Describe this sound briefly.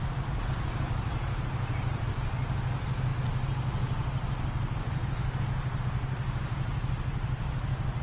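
Steady low rumble of road traffic and engines, with a constant drone underneath.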